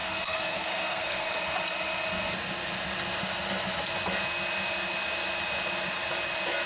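Steady machine hum holding several fixed tones, with scattered light clicks and knocks from dishes and utensils being handled during washing up and wiping a steel table.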